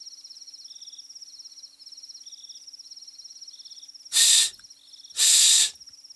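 Crickets chirping in a steady, rapid high trill, with a man breathing out heavily twice, about four and a half and five and a half seconds in; the second breath is longer.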